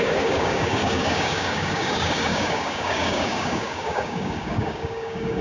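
EP07 electric locomotive and its Intercity coaches passing at speed close by: a loud rush as the locomotive goes past, then the coaches' wheels clattering over the rail joints, slowly fading. A faint steady tone comes in near the end.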